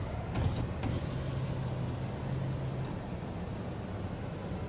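Steady noise inside a car in heavy rain: rain falling on the roof and windshield over the low hum of the running car. A couple of light clicks come about a second in.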